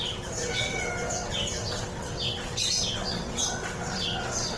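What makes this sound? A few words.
bird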